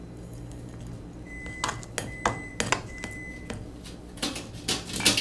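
Chopsticks picking at a steamed swimming crab's shell over a glass bowl: scattered light clicks and taps starting about one and a half seconds in, coming faster near the end.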